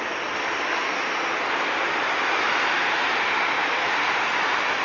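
Distant jet engines of a Boeing 747 jumbo jet slowing on the runway after touchdown: a steady rushing noise that swells slightly about one and a half seconds in.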